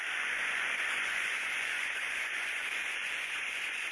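Inverted bucket steam trap that has lost its prime, heard through an ultrasonic detector: a steady hiss of steam blowing straight through the trap. Underneath it the metal bucket dings faintly around inside, the sign that the trap is overloaded and can't catch up and cycle.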